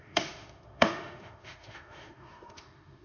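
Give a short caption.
A cleaver chopping a whole raw chicken on a round wooden chopping block.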